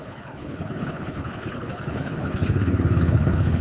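Motorcycle engine running close by, getting steadily louder through the second half.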